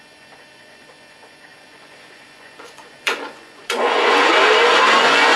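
Hoover Convertible Model 70 upright vacuum cleaner being switched on: a sharp click about three seconds in, then the motor starts and spins up, a loud rush of air with a whine slowly rising in pitch.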